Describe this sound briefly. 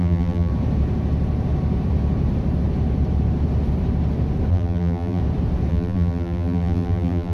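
Mercedes-Benz Actros truck's diesel engine and tyre drone heard inside the cab while cruising on the motorway, a steady low rumble.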